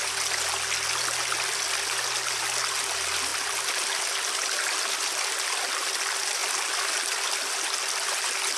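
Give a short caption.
Steady rushing of flowing water, like a stream, unchanging throughout. A single faint steady tone is held underneath.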